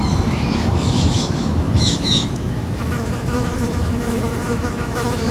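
A flying insect buzzing close by, a steady hum that comes in about two and a half seconds in and carries on, with a few high chirps in the first half.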